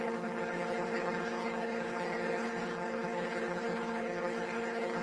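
Foghorn blowing one long, steady blast at a single pitch that never wavers.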